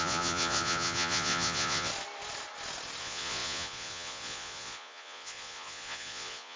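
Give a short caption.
Electric angle grinder with an abrasive disc grinding down a wooden hatchet handle, a loud steady grinding rasp.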